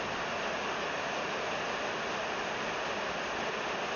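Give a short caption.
Heavy rain falling steadily: a loud, even hiss with no breaks.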